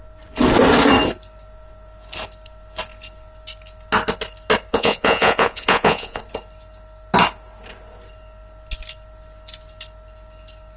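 Quick sharp clicks and clinks on a wooden floor from two Savannah kittens playing rough, with a scuffling clatter about a second in and a fast run of clicks between about four and seven seconds in. A faint steady high tone lies underneath.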